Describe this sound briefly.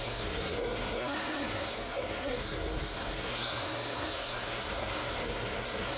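Radio-controlled 2WD drift cars running in a chase on a smooth indoor track, a steady even noise from their motors and sliding tyres, with indistinct voices in the background.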